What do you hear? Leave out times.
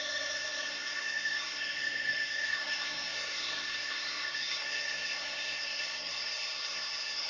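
Twin 3 kW spindles of a double-head CNC router running at speed and cutting MDF: a steady high whine over the hiss of the cut.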